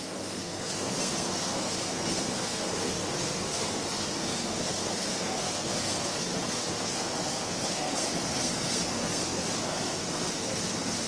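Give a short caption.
Zangs 117R Schiffli embroidery machine running at about 182 rpm: a loud, steady mechanical running noise with a strong high hiss.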